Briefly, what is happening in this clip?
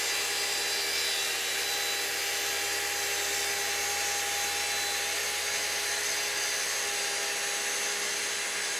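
Festool TS55 plunge-cut track saw ripping through a sheet of plywood along its guide rail.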